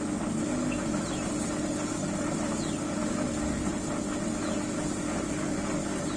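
A steady low hum, with faint short falling chirps about once a second.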